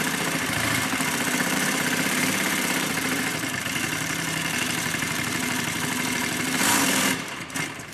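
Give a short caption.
Two-needle compound-feed industrial sewing machine stitching heavy red canvas, running in a fast, even rhythm.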